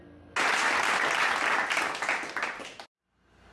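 The last flute note dies away, then applause from a group of people runs for about two and a half seconds, fading, before cutting off abruptly.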